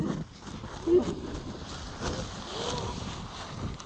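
Short vocal shouts, one right at the start and another about a second in, over steady background noise.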